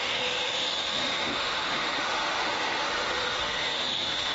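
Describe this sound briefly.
Liveryman Nova horse clippers running with a steady high-pitched whine as the blades are drawn down a pony's leg, blending (thinning out) the coat.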